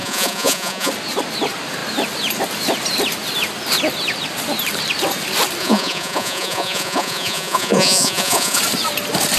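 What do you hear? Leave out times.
Chickens clucking.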